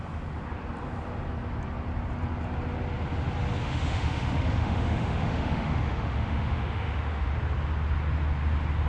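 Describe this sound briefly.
A truck passing over the road above.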